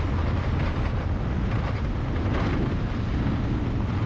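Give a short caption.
Honda Dominator NX650's single-cylinder four-stroke engine running at steady revs while riding, over a constant rush of wind and tyre noise on a gravel road.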